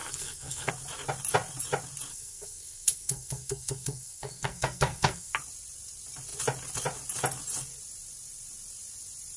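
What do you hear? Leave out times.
Bori (lentil-and-ash-gourd dumplings) frying in hot oil, sizzling steadily, with a few clicks and scrapes of a spatula in the pan.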